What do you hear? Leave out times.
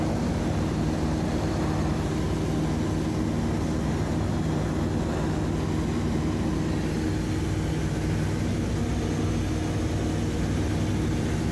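Light aircraft's engine and propeller droning steadily in cruise flight, heard from inside the cabin, loud enough to drown out speech.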